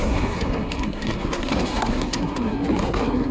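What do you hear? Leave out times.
Santa Cruz Hightower LT mountain bike riding a dirt singletrack: a steady rush of tyres rolling over dirt and leaves, with frequent small knocks and rattles from the bike over bumps and roots.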